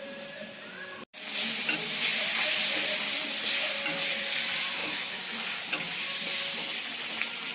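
Food frying in hot oil in a pan. A loud sizzle starts suddenly about a second in and slowly dies down, with a few light clicks near the end.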